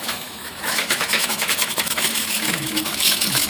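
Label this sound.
metal scraping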